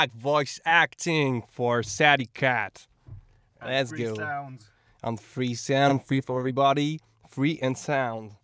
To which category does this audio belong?
Speech > Solo speech